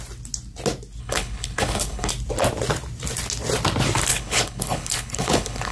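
Slime being squished, kneaded and pulled by hand, giving a run of irregular sticky clicks, pops and crackles.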